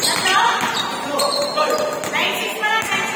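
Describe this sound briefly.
Basketball bouncing repeatedly on a hardwood gym floor as players dribble, the thuds echoing around a large gym.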